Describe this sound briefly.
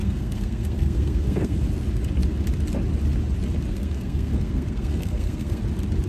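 Steady low rumble of a car's tyres and engine on a wet freeway, heard from inside the cabin, with a few faint clicks now and then.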